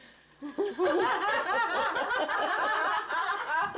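Several people laughing together, breaking out about a second in.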